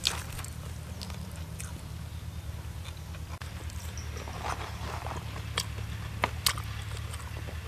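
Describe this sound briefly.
A person chewing and biting crisp roasted fish, with irregular sharp crunching clicks over a steady low hum.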